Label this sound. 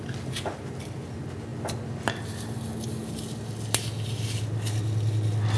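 putty knife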